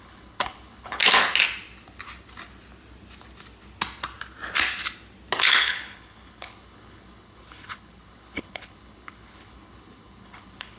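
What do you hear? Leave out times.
Hard plastic containers handled and opened, giving sharp clicks and short rattles.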